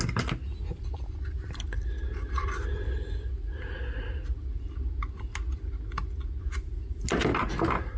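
Small clicks and light scrapes of tools and small parts being handled while a laser level is taken apart, over a low steady hum. A louder cluster of clicks comes near the end.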